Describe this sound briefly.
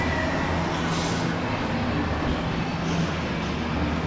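Schindler hydraulic elevator.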